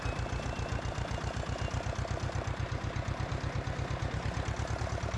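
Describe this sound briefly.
Ursus C-335 tractor's two-cylinder diesel engine running under load while pulling a disc harrow, with a steady, even pulsing beat.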